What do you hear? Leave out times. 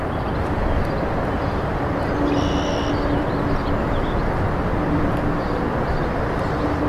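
Waterfowl calling now and then across the pond.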